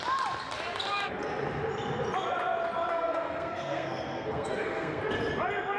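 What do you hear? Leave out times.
Live basketball game sound in a gym: the ball being dribbled on the hardwood floor, sneakers squeaking, and players calling out, all echoing in the hall.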